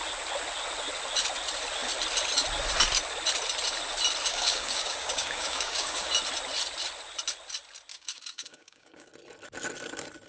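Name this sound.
frying sizzle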